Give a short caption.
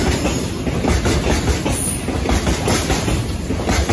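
A long freight train of tank wagons, hauled by an electric locomotive, running past close by: a steady rumble with a regular clickety-clack as the wagons' wheels cross rail joints.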